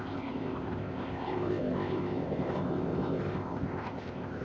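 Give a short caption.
MiG-21 fighter's turbojet engine passing overhead: a loud, steady rush of jet noise with a faint whine running through it.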